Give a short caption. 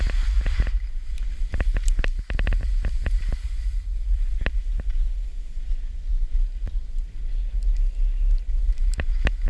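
Skis hissing and scraping over packed snow, swelling in several surges, over a steady low wind rumble on the microphone, with many small sharp clicks throughout.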